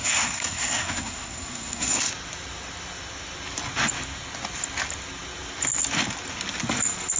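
Kitten scratching and digging in cat litter inside a hooded plastic litter box: irregular short scratchy rustles and crackles of the litter, with a louder cluster near the end.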